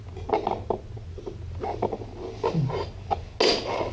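IKEA Lillabo wooden toy train track pieces clacking and knocking against each other and the floor as they are handled and fitted together, a scatter of light clicks with one sharper knock near the end.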